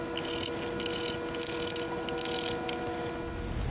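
Small screwdriver working out the tiny screws that hold a circuit board in its aluminium case: faint clicks and scratches in about five short groups, over a faint steady hum.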